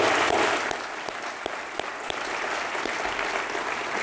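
Audience applause, a dense round of clapping that thins to a few scattered claps about a second in and dies away by about three seconds.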